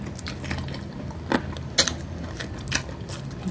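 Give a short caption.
Close-miked eating of crispy fried chicken.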